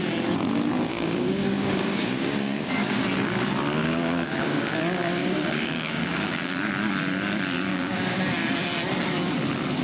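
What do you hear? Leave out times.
Several motocross dirt bikes racing on a dirt track, engines revving up and down as the riders work the throttle.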